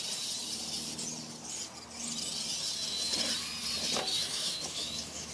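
Radio-controlled Clod Buster monster trucks racing, their electric motors making a high whine that wavers up and down with the throttle. A light knock comes about three and a half seconds in, as a truck lands off a ramp.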